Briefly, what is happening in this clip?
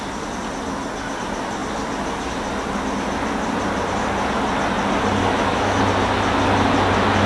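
Rumble of a passing vehicle's engine, growing steadily louder.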